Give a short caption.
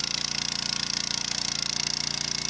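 Ruris 751KS motor cultivator's small petrol engine running steadily under load as its eight tines churn through garden soil.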